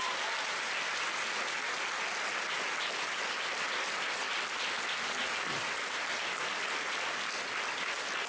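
Large audience applauding, a steady, dense clapping that holds at an even level throughout.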